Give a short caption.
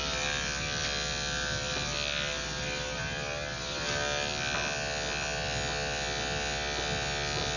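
Corded electric dog clippers with a #10 blade running steadily while shaving a matted coat down short.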